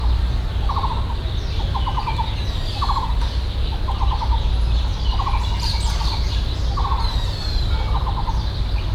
嘉義市孔廟, Chiayi City - Birds sound
in the Park, birds sound